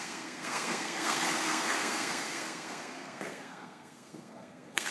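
A loud rushing hiss swells and fades over about two seconds. Near the end comes a single sharp smack of a badminton racket striking the shuttlecock.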